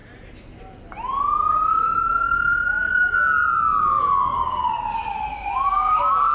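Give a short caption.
Ambulance siren wailing.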